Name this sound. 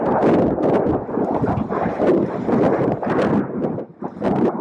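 explosion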